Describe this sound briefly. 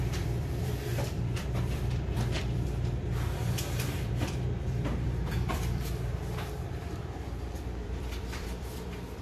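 Steady low hum with a faint pulsing in the bass, with scattered faint clicks and taps.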